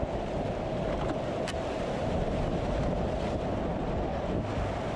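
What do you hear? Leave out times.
Steady rush of whitewater rapids, heard from a canoe running through standing waves.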